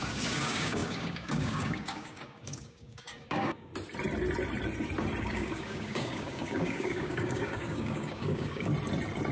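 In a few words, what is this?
sink faucet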